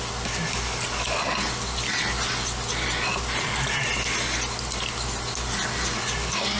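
Metal palette knife stirring and smearing thick wet watercolour paint on a glass plate: soft, irregular squishy scrapes, over a low steady hum.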